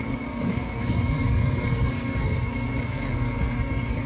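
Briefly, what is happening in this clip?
Precision Matthews metal lathe starting abruptly and running steadily with a constant whine from its drive.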